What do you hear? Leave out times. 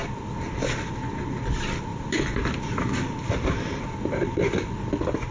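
A pointed hand tool poking the die-cut bits out of the punched holes in chipboard covers: scattered irregular clicks and short scrapes of metal on cardboard, with the boards rustling as they are handled.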